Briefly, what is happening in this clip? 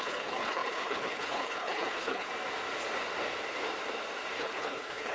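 Electric train running over the rails with a clickety-clack of wheels on rail joints, gradually fading.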